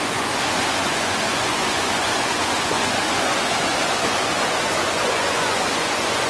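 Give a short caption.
Steady rush of a low waterfall spilling into a large pool.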